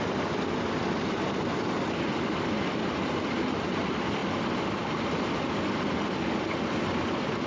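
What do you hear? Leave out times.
Steady rushing of flowing water, as of a forest stream, with no breaks or changes.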